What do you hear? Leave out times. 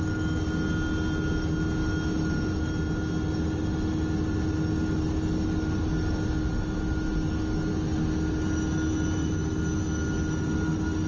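Boeing 747-200F jet engines running loudly, heard close under the nose.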